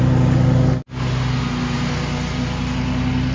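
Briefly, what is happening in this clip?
Scag Tiger Cat II zero-turn mower's engine running steadily while it mows across the lawn, with three brief breaks in the sound.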